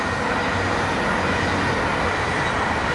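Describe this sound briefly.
LNER Azuma high-speed train (Hitachi Class 800-series) passing close by on the track.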